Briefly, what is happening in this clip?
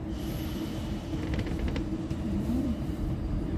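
81-726.1 "Baltiets" metro train heard from inside the car as it starts away from the platform.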